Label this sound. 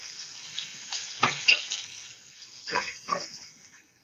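wok sizzle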